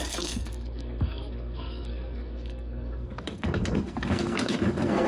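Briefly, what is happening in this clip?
Dry cereal rattling as it is poured from a box into a bowl.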